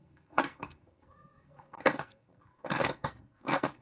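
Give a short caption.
A cutter blade shaving a new carbon brush for an electric hand mixer's motor down to size so it fits its holder, in about nine short, uneven scraping strokes.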